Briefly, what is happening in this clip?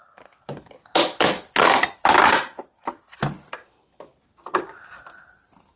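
A new computer mouse's retail packaging being opened by hand: a series of sharp snaps and clicks in clusters, with a denser stretch of crackling and scraping later on.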